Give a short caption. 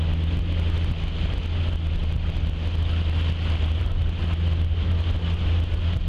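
A boat motor runs steadily.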